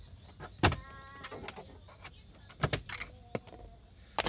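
Plastic lower-dash side trim panel being pried off with a trim removal tool: sharp clicks as its retaining clips pop loose, the loudest about a second in, followed at once by a brief squeak of plastic.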